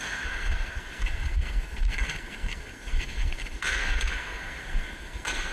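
Badminton rally heard from a player's body-worn action camera: several sharp cracks of racket on shuttlecock, the strongest about two-thirds of the way through, over a jolting low rumble from the camera being shaken as the player moves.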